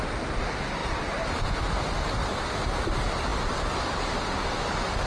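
Fast-flowing floodwater rushing through a street, a steady wash of water noise, with wind rumbling on the microphone.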